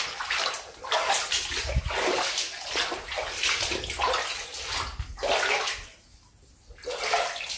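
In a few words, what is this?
wading footsteps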